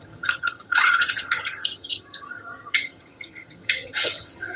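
An egg being cracked and broken open over a bowl of flour: a few faint, short clicks and crackles of the shell, the loudest about a second in.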